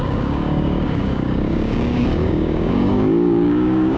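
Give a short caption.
Yamaha YZ450F four-stroke single-cylinder dirt bike engine running under load on a trail ride, its pitch rising and falling with the throttle.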